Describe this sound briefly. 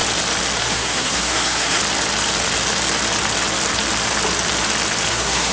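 Egusi stew sizzling and simmering in a stainless steel pan on the stove: a steady, faint hiss.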